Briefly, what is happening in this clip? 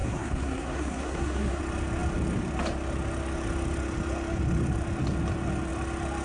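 A vehicle engine runs steadily with a low hum. Three faint sharp cracks come through it.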